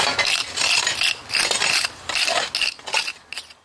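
Two metal shovel blades scraping and clinking against gritty soil in rapid, irregular strokes, as a trench surface is cleaned back. The strokes fade out near the end.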